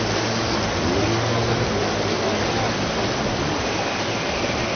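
Motor scooter engine running as the scooter pulls away through mud, its low hum fading about two seconds in, under a steady loud rushing noise.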